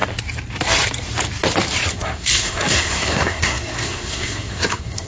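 Box cutter slitting the packing tape on a cardboard box, then the cardboard flaps pulled open and the plastic-wrapped contents handled. Rustling and scraping with a few sharp clicks, the loudest about one and a half seconds in.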